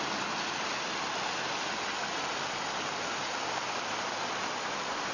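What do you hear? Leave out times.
Fountain water splashing.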